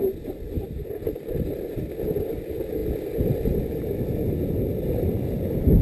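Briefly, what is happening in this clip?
Snowboard sliding and scraping over groomed, hard-packed snow, mixed with wind buffeting the microphone of a camera carried by a moving rider: a steady, uneven rumbling rush.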